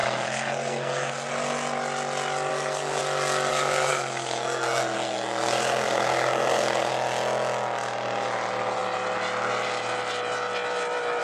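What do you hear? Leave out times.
Racing inboard powerboat engine at high revs as the boat runs at speed on the course.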